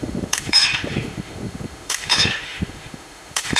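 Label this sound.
pistol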